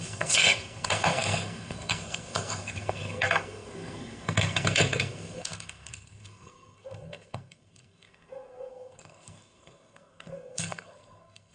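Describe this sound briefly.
Plastic housing of a Philips Norelco 7810XL electric shaver being pried apart by hand, its snap-fit clips and shell giving an irregular series of sharp clicks and snaps.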